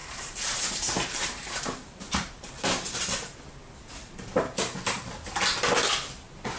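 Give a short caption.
Foil trading-card packs and cards being handled: wrappers crinkling and rustling in short bursts as a pack is torn open, with cards slid and tapped together and a few sharp clicks.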